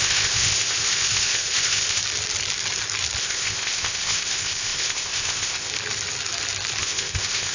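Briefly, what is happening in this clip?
Fish sizzling steadily on a hot flat-top grill: a continuous, even hiss with fine crackling as the flesh sears.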